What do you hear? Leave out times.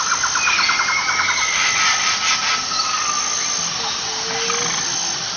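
Birds chirping.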